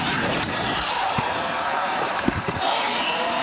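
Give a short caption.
Sur-Ron electric dirt bike being ridden over grass and dirt: continuous rushing wind and riding noise.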